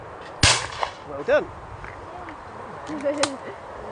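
A single shotgun shot, sharp and loud, with a short ringing tail, about half a second in.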